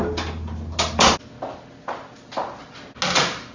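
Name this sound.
household handling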